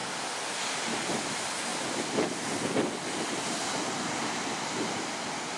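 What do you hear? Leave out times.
Ocean surf from a 4-to-5-foot swell breaking on a sandy beach: a steady, continuous wash of waves.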